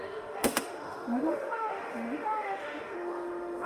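A single sharp click under a second in, the loudest sound, followed by faint background voices and a brief steady tone near the end.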